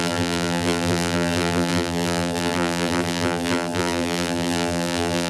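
Coffee roaster's cooling tray running: the rotating stirrer arms sweep freshly roasted beans around the perforated tray while a fan draws air through them, a steady rattling rush over a low, constant hum. The batch is being cooled after it has been dumped from the drum.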